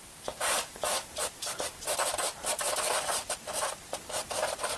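Small stick of charcoal scratching over drawing paper in quick shading strokes, about three a second, starting about half a second in.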